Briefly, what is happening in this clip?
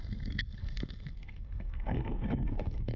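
Underwater sound picked up by a diving camera: a muffled rushing and gurgling of water with a dense, steady crackle of short clicks.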